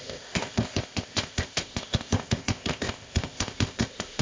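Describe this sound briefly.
Bare palms patting and slapping a large sheet of paratha dough flat on an oiled plastic tabletop.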